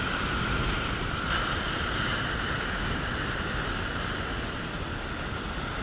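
Small waves washing up on a sand beach, with wind buffeting the microphone; a steady noisy wash throughout, with a faint steady high hum underneath.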